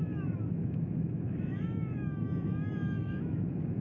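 Steady rumble of an airliner cabin during the descent, with a young child's high-pitched whining cries over it: a short one fading in the first half-second and a longer, wavering one from about a second and a half to three and a half seconds in.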